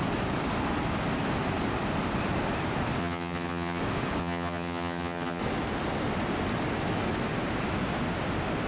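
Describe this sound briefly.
King-tide ocean surf.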